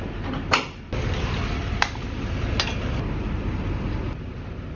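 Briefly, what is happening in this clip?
Sharp metal clicks and clanks of a boat trailer being hitched to a pickup: the trailer coupler, jack and chain hooks being handled, over a steady low rumble.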